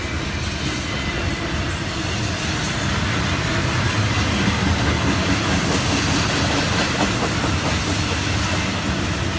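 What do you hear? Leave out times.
Norfolk Southern double-stack intermodal freight train rolling past.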